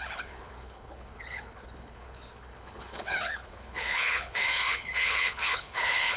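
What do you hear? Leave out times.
Sulphur-crested cockatoos calling: scattered short calls.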